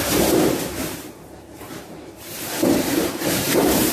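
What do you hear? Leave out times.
Unboxing packaging being handled.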